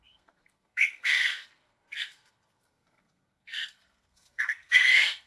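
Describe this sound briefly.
Quail calling: short, harsh calls, some single and some in clusters of two or three, separated by silent gaps.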